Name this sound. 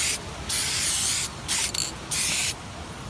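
spray can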